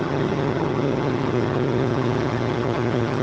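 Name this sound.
boat motor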